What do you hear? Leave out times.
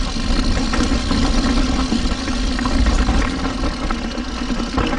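Downhill mountain bike descending a rocky dirt trail.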